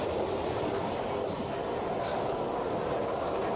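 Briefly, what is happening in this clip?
Metro train running through the station: a steady, loud rumble.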